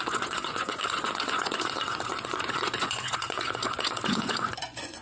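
Metal spoon rapidly beating thick coffee paste in a clay cup: a fast, continuous run of clicks and scrapes against the cup, which stops near the end.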